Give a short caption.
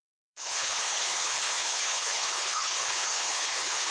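Waterfall: a steady rush of water pouring over rock into a pool.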